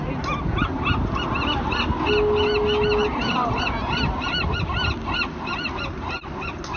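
A flock of birds calling nonstop, many short rising-and-falling calls overlapping several times a second, over a low rumble. A brief steady tone sounds for about a second near the middle.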